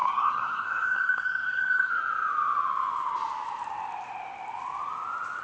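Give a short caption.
Emergency-vehicle siren going by, growing louder.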